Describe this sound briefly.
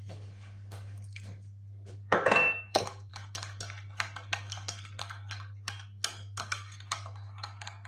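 A spoon clinks and scrapes against a small ceramic bowl as a soy-sauce and paprika paste is stirred with a splash of water.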